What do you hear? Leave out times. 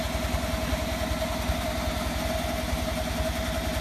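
Sawmill band saw running free between cuts: a steady machine drone under a constant high whine, with no change in pitch or load.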